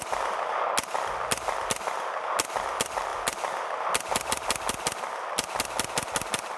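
Angstadt Arms UDP-9, a direct-blowback 9mm braced pistol, firing about two dozen semi-automatic shots. A few come spaced out at first, then quicker strings of rapid follow-up shots.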